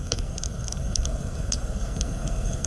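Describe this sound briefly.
Wood campfire crackling.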